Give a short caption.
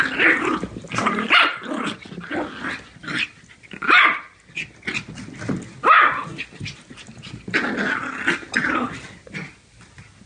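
Young puppy barking in play.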